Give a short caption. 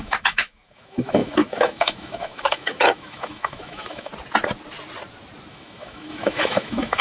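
Hand work on a leather bag: scattered clicks, taps and rubbing as the leather, a small hand tool and waxed thread are handled.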